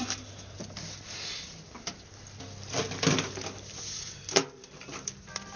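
Titanium camp stove being assembled: metal stovepipe scraping and knocking as it is slid into the flue collar on the stove top, with several sharp metal clinks, the loudest about four and a half seconds in.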